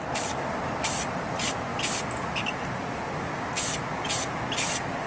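Aerosol spray paint can hissing in about eight short bursts, a few close together, with a pause around two and a half to three and a half seconds in, over a steady low background rumble.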